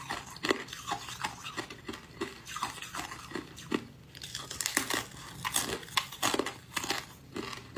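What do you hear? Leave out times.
Hard ice being chewed and crunched in the mouth.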